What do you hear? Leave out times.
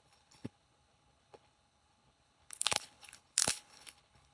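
Glossy slime squelching and crackling as it is squeezed out of a small plastic tub and stretched by hand, with many short sticky clicks and pops.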